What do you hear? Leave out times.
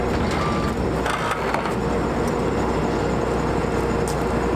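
Diesel engine of a digger derrick truck running steadily, driving the hydraulics while the outriggers are worked.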